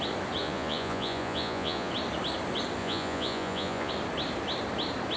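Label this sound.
chirping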